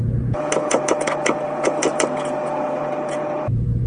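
Kitchen knife cutting mango on a plastic cutting board: a quick run of sharp taps of the blade against the board, with one more tap near the end, over a faint steady hum.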